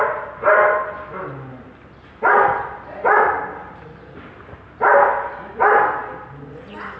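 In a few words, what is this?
dog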